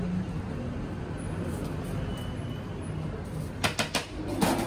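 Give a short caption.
A knife chopping through flaky burekas pastry onto a cutting board.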